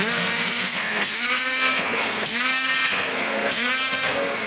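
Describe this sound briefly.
Several 600cc two-stroke race snowmobiles running hard together around a snocross track, their engines at high revs.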